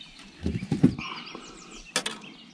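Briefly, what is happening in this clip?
A smallmouth bass being played and landed from a boat: scattered splashes and handling noises.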